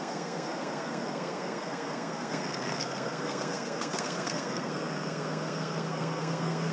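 Steady rush of river water with wind on the microphone. A hooked trout splashes at the surface about two and a half to three and a half seconds in, and a low steady hum sets in about four and a half seconds in and lasts about three seconds.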